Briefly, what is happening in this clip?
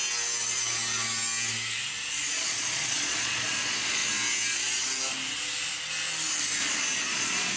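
Handheld angle grinder cutting through a painted steel strip, running steadily under load.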